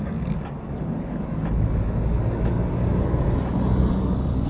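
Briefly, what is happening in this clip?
Wind buffeting the microphone and road noise from a bicycle being ridden.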